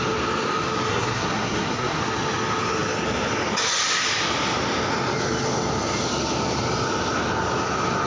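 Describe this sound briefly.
Sampoorna Kranti Express passenger train running on the rails, heard from inside a general-class coach: a steady rumble of wheels on track with a thin high whine.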